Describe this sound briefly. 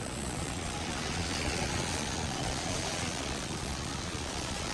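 City traffic on a wet street.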